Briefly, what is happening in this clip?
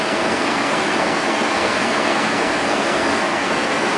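CNC steel-sheet levelling and shearing line running: steady machine noise from the leveller rolls and conveyor.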